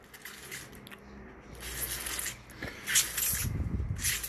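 Short scraping, rustling handling noises, in several bursts, as a black plastic nursery pot holding a kowhai sapling is gripped and turned by hand on a glass tabletop. A low rumble comes in the second half.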